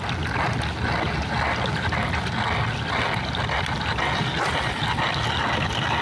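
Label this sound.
fishing reel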